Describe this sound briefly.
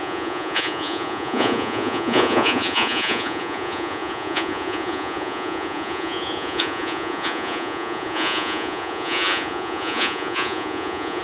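A wire brush and a chipping hammer cleaning slag off a fresh weld on steel.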